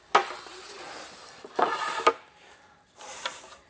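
Pine boards being handled on a store rack: a sharp wooden knock just after the start, a scraping slide, then a louder scrape or clatter about two seconds in.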